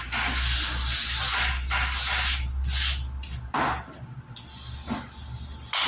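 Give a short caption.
Hand pump pressure sprayer hissing as it mists liquid over a flat sign panel: a long stretch of spraying.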